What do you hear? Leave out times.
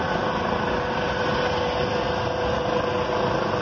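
Light helicopter hovering overhead: steady rotor and engine noise with a steady tone running through it.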